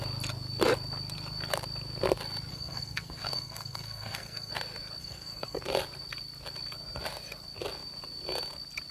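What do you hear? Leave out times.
Close-up eating sounds: wet chewing, smacking and slurping of rice noodles in fermented-fish broth.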